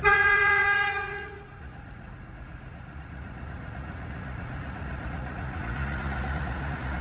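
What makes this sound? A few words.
diesel locomotive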